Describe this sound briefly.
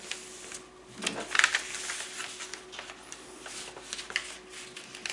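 Sheet of white printer paper rustling and being creased by hand as it is folded on a table, in short, irregular swishes.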